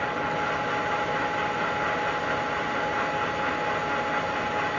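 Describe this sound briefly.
Wilton 2035 geared-head floor drill press running with its spindle under power, giving a steady mechanical whine from the head.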